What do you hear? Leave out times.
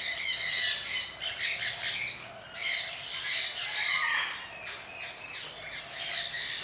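Birds chirping and calling throughout.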